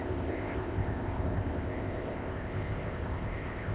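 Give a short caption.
Jet engine noise from an Airbus A380-841's four Rolls-Royce Trent 900 turbofans: a loud, even roar with deep rumble.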